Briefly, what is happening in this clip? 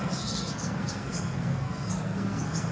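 Small songbirds in a tree chirping and calling back and forth.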